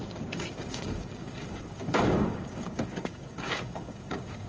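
The door of an old sedan slams shut about two seconds in, with lighter clicks and knocks around it.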